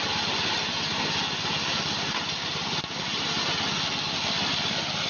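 Small gasoline engine running steadily under load, driving a multifunction chopper-grinder that is milling dry cassava into powder: a fast, even engine pulse under a broad grinding hiss, with a brief dip about three seconds in.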